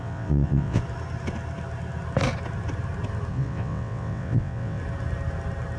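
A steady low hum, broken by a few short pops and knocks: a small cluster about half a second in, one about two and a half seconds in, and a sharper knock about four and a half seconds in.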